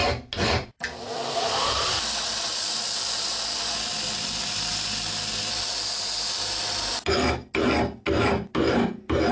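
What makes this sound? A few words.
rust removal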